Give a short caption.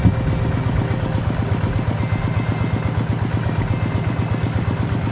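Two-wheel hand tractor's single-cylinder diesel engine running steadily, a rapid even beat of firing strokes that fades slowly.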